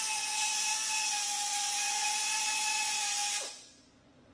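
Handheld cut-off wheel grinding through steel on the car's rear suspension: a loud, steady high whine with a hiss. About three and a half seconds in it is let off and the whine drops away quickly.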